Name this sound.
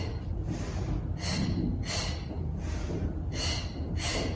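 breathing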